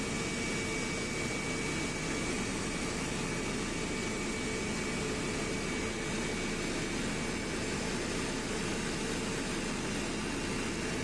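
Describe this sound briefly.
Passenger airliner's engines and airflow heard inside the cabin in flight: a steady rushing drone with a constant hum and a faint high whine.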